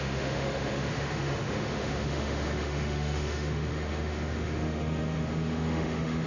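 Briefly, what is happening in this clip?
Diesel engine of an M62Ko freight locomotive running under load, heard from the cab.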